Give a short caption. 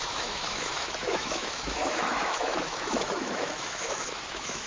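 Water splashing and churning irregularly as lions and a honey badger fight in the shallow water of a swamp.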